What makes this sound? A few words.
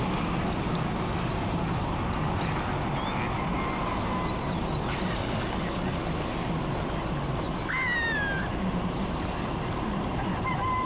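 traffic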